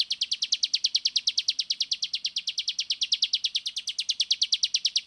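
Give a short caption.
A small songbird, the one Indonesian bird keepers call klik-klik, gives rapid, evenly repeated high chattering notes.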